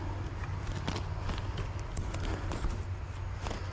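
Scattered snaps and crackles of dry twigs and dead brush being stepped on and handled, over a steady low rumble.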